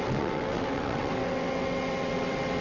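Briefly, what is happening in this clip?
Motors and propellers of a radio-controlled C-124 Globemaster model, heard from a camera on board, with wind noise. The motors run at a steady, several-toned pitch.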